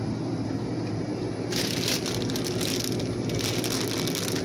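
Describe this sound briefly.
Plastic packaging crinkling close to the microphone.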